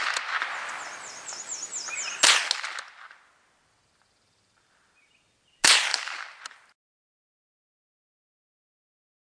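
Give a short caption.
Semi-automatic CZ 511 .22 Long Rifle firing single barrel-warming shots.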